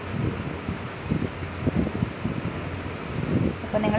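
Fabric being handled and worked through a domestic sewing machine: soft rustling with irregular light knocks from the machine and fabric, over a faint steady low hum.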